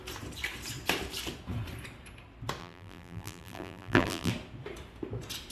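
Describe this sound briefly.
A kitchen knife cutting and scraping at the foam packaging and tie wrapped around a new e-bike's frame: irregular scrapes and rustles.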